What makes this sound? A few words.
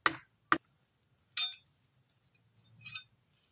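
mallet and chisel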